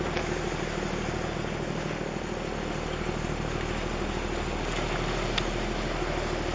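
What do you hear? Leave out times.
A livestock carrier's engines running with a steady low hum and drone as the ship passes, mixed with a haze of wind and water noise.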